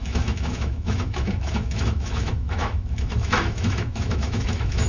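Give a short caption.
Manual typewriter being typed on: irregular clacking of the keys over a low steady hum.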